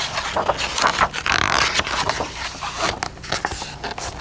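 A picture book's paper page being turned by hand: rustling and sliding paper with small clicks, loudest about one and a half seconds in.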